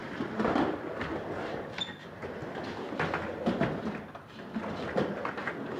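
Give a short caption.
Skateboard wheels rolling on a wooden ramp, a steady rumble broken by many irregular sharp clacks of skateboards knocking on the wood.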